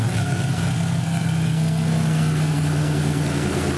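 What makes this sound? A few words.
car engine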